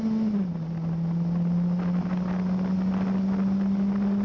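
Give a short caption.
Classic Formula Ford's 1600 cc Ford Kent four-cylinder engine at racing speed, heard from the cockpit: a loud, steady note that climbs slowly and drops sharply in pitch at each upshift, several times.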